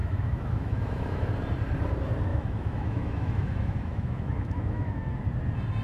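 Motorcycles and scooters running at low speed in a slow line of traffic, a steady low rumble.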